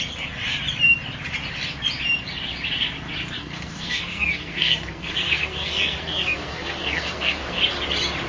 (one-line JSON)
{"title": "本福村, Liuqiu Township - Birds singing", "date": "2014-11-01 09:19:00", "description": "Birds singing, Traffic Sound\nZoom H2n MS +XY", "latitude": "22.35", "longitude": "120.38", "altitude": "2", "timezone": "Asia/Taipei"}